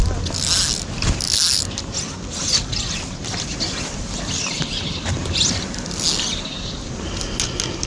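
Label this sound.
fly reel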